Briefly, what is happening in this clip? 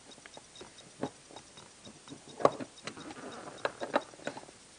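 Irregular light clicks and taps of small metal parts and a hand tool being handled at a car seat's base.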